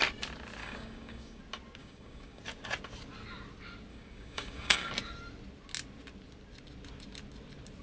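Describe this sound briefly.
Several short, sharp clicks and clinks as a small steel cutter blade with hex bolts and a wooden block are handled and fitted together.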